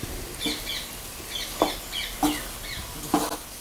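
Wooden spatula stirring and folding cooked rice in a nonstick pan, with a few soft knocks against the pan. Faint short bird chirps repeat in the background.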